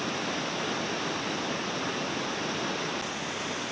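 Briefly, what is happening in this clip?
Waterfall in a rock gorge.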